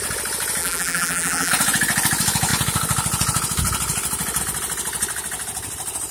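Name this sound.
tractor engine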